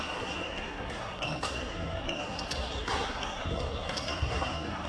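Badminton play: rackets crack against shuttlecocks every half second or so, mixed with short high squeaks of court shoes on the wooden floor. Voices and hall ambience echo underneath.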